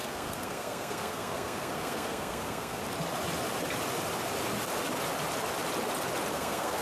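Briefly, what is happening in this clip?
Sea surf washing against a rocky shore.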